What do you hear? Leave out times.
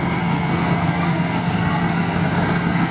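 Komatsu 11-litre six-cylinder turbo diesel engine of a 2006 Komatsu PC400LC-7 excavator running at a steady speed, its note holding one pitch throughout.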